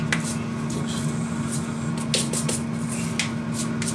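A countertop air fryer running with a steady hum, while spice containers are handled and shaken over a bowl, giving about eight short, sharp rattles and clicks.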